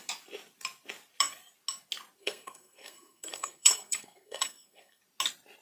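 A metal spoon stirring a milky drink in a stemmed glass, clinking against the glass in quick, irregular ticks, about three a second, with a short pause near the end.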